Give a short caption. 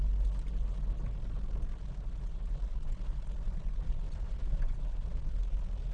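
A car driving on rain-wet streets, heard from inside the cabin: a steady low rumble of engine and tyres with a faint hiss above it, and a few light knocks.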